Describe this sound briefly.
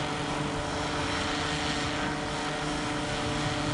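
Electric scale model AS350 Ecureuil helicopter hovering low as it settles toward a landing, its rotor running with a steady, even whine.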